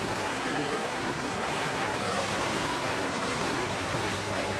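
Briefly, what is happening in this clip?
Steady rush of waves and wind noise on the microphone by the water.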